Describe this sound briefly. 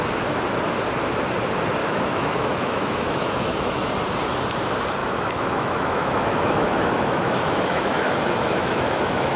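Ocean surf: waves breaking and washing in, a steady rush that carries on without a break.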